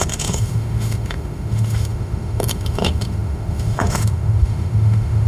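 A handful of light metallic clinks and jingles, irregularly spaced, over a faint steady low hum.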